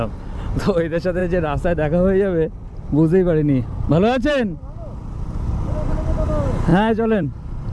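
A man's voice in short bursts of talk and calls over the steady running of a KTM Duke 200's single-cylinder engine on the move, with road noise.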